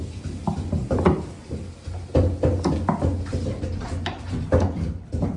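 Knife chopping hard vegetables on a wooden cutting board: a run of irregular sharp knocks, some with a low thud.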